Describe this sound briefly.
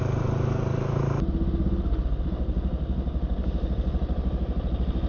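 Sports motorcycle with an aftermarket exhaust running while ridden at low speed.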